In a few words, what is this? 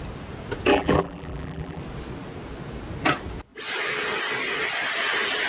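hair dryer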